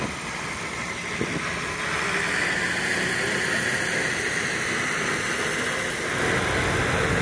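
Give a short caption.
Engines of classic farm tractors running as they drive past one after another at walking pace.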